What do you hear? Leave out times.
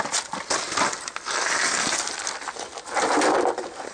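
Gravel crunching and scraping with a few sharp knocks as a person slides a plastic oil drain pan into place and gets down onto the gravel under a truck.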